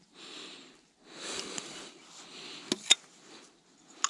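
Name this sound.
breathing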